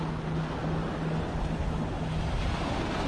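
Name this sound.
ocean waves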